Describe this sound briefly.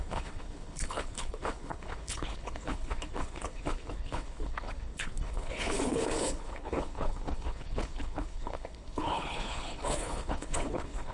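Close-miked eating: steady chewing and biting with crisp crunches, from spicy malatang and Kyochon Honey Combo honey-glazed fried chicken.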